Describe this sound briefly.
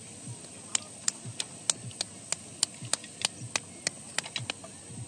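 Roti dough being patted flat between the palms.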